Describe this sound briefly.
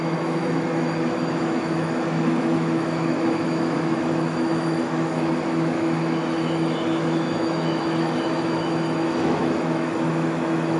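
Bombardier BART electric train at the platform, its onboard equipment running with a steady whirring hum as it moves off.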